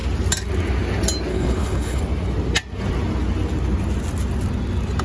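Street traffic noise: a steady low rumble, with a few brief clicks.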